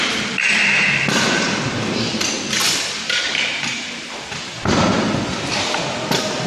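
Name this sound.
firearm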